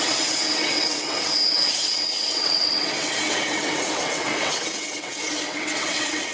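Long freight train wagons rolling past at close range, a steady rumble and rattle of wheels on rail. A high wheel squeal rises about a second in and fades a couple of seconds later.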